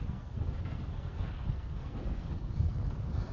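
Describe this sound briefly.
Wind buffeting a GoPro's microphone during a downhill ski run: a steady low rumble, with the hiss of skis sliding on snow.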